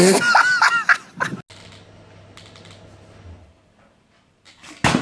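A man falling from push-up bars onto a floor exercise mat: a sudden sharp thud about five seconds in, after a few seconds of quiet with a faint low hum. It opens with a loud second of short squeaky chirps and clicks.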